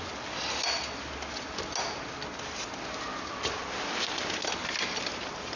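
Clicks and light knocks of idler pulleys and their bolts being handled and started by hand on the engine front: two sharp clicks about one and two seconds in, then a scatter of smaller ticks.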